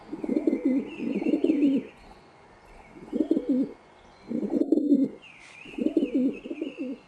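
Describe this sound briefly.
Pigeons cooing.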